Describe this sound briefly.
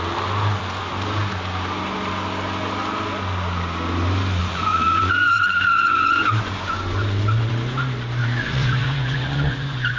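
2018 Honda Civic Type R's turbocharged 2.0-litre four-cylinder held at high, steady revs while its front tyres spin in a burnout.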